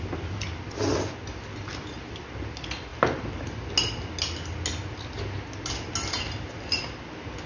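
Metal spoons clinking and scraping against ceramic bowls while people eat, with short irregular clinks about once or twice a second.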